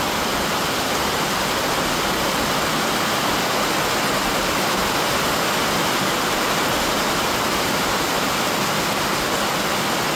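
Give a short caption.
Steady downpour of heavy rain, an even hiss of rain on pavement, cars and trees.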